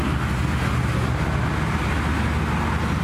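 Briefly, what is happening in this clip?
Jet engines of an Iberia Airbus A320-family airliner running at takeoff power as it lifts off and climbs out, a continuous roar.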